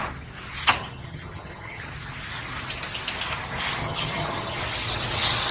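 Wire frying basket knocking against a bowl, then a quick run of light metal clicks. French fries then sizzle and bubble in a pot of hot oil, the sizzle growing louder, with a brief pitched tone near the end.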